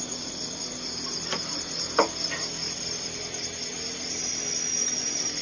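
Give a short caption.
Night insects chirring steadily in a high, finely pulsing band, with a few sharp clicks and knocks scattered through.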